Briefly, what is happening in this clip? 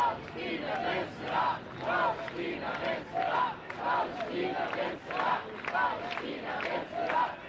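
A large crowd of protesters chanting slogans in unison, a steady rhythm of shouted syllables.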